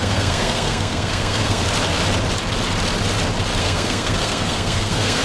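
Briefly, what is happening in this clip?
Heavy rain pelting a car's roof and windscreen, heard from inside the cabin as a steady, dense hiss with a low hum underneath.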